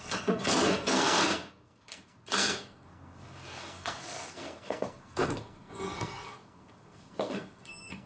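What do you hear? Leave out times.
Hand work on a timber floor: scattered knocks, clicks and handling noises.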